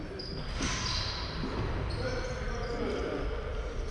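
Basketball game play on an indoor court: sneakers squeak on the floor several times and the ball bounces, with a sharp knock about a second in and another near the end.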